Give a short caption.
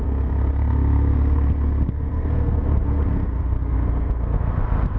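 Porsche 991 Turbo S twin-turbo flat-six through a Sharkwerks exhaust, recorded at the tailpipes, with the exhaust not in Sport or Sport Plus mode. The car accelerates.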